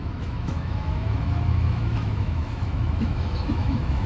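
Cabin noise inside a moving Alexander Dennis Enviro400EV battery-electric double-decker bus: a steady low rumble of running and road noise, growing slightly louder.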